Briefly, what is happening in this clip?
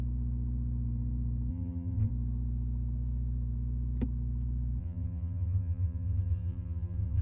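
Ferrari SF90 Stradale's 4.0-litre twin-turbo V8 idling steadily with a deep, even rumble.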